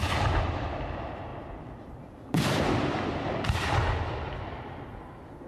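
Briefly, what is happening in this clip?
Professional aerial firework shells bursting.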